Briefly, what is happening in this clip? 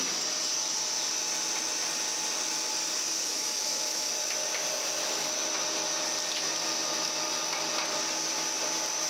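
Snack food making machine running steadily: a constant motor noise with a high-pitched whine over several steady lower tones.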